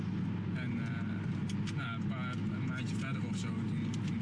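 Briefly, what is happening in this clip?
Steady in-cabin road and engine drone of a Volvo C30 T5 with its five-cylinder petrol engine, cruising at road speed.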